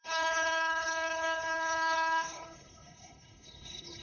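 Horn of a WAG-7 electric freight locomotive sounding one long steady blast of about two and a half seconds, then dying away.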